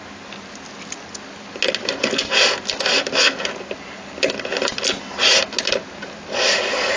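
Handling noise from a stainless steel watch and its link bracelet: a run of sharp clicks and clinks with short rattles, starting about one and a half seconds in, and a longer scraping rustle near the end as the watch is laid on a surface.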